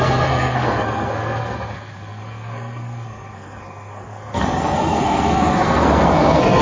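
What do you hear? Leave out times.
Ford Endeavour SUV accelerating hard from a standstill, heard inside the cabin.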